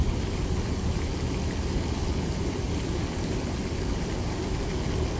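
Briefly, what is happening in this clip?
Steady rush of fountain water splashing and running into a pond.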